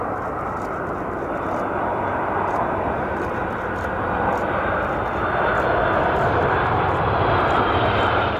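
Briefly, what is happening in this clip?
Boeing 757-200's two Rolls-Royce RB211-535E4B turbofans on approach and landing: a steady jet rumble with a high whine, growing louder as the aircraft comes closer and rolls out on the runway.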